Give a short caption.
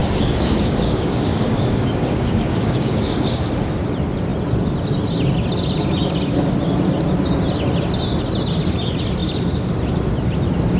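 Recorded birdsong ambience.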